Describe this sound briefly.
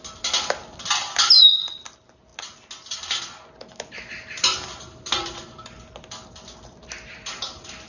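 An African grey parrot and a cockatoo biting and crunching food held in their feet: irregular crisp clicks and crackles from their beaks.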